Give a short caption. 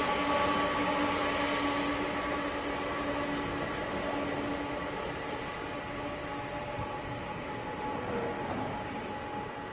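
Four turbofan engines of a taxiing Boeing 747-400 freighter running at taxi power: a steady jet whine of several held tones over a rushing hiss.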